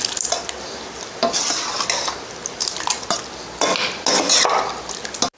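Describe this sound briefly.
A steel spoon stirring thick, wet mango pickle in a steel pot, with irregular scrapes and clinks of metal on metal.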